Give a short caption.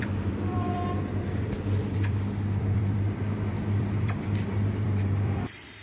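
The engine of a railway track-relaying machine running with a steady low hum and a few sharp metallic clicks.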